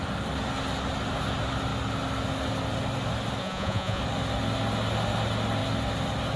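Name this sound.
machinery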